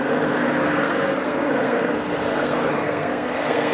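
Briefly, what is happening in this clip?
Axminster Trade AT152OVS oscillating bobbin sander running steadily. A piece of thick oak is pressed by hand against its 100-grit sanding bobbin, and a shifting hiss of abrasive on wood rides over the motor's constant hum. The machine takes the 40 mm oak without struggling.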